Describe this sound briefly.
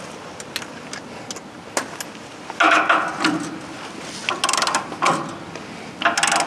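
Hand adjustment work on a bandsaw mill's blade wheel: several faint clicks.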